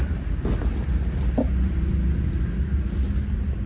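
Soft rustling of cloth trousers being lifted and turned by hand, with a few faint brushes of fabric over a steady low hum.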